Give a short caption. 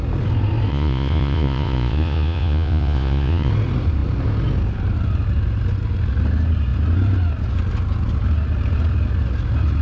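Can-Am ATV running while being ridden: a loud, steady low rumble that starts abruptly.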